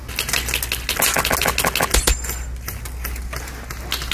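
Airsoft gun firing a quick string of about ten sharp shots in roughly a second, followed by a few scattered single shots near the end.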